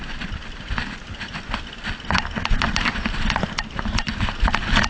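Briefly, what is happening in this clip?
Mountain bike rolling over a rough dirt and leaf-litter trail: tyre noise with irregular sharp clicks, knocks and rattles from the bike jolting over the ground.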